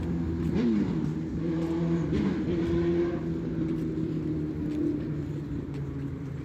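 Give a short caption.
A motor vehicle engine running and revving.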